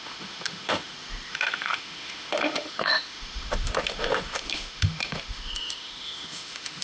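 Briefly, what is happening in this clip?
Irregular metallic clinks, clicks and knocks from a chainsaw, its detached bar and the Granberg chainsaw mill's metal frame being handled.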